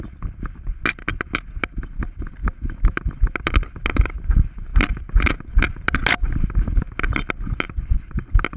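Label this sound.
camera mount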